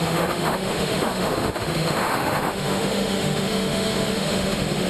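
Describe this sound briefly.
Electric multirotor drone's motors and propellers running steadily, recorded from the camera mounted on it: a loud buzzing hum whose pitch shifts slightly several times as the throttle changes, over a rushing noise.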